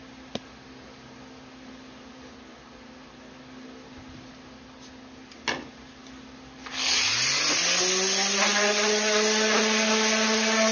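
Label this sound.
orbital sander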